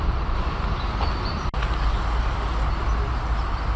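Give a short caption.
Steady outdoor background rumble with a few faint high chirps.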